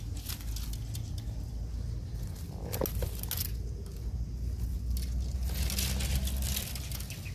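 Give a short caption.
Leaves and thin branches rustling and crackling as a baby monkey climbs and shakes them, in two main bursts.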